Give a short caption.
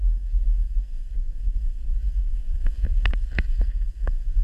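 Skiing downhill: a steady low wind rumble on the microphone, with many irregular clicks and knocks as the skis run over the snow.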